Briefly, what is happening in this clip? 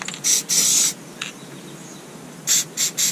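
Aerosol can of black spray paint: a run of sharp clicks.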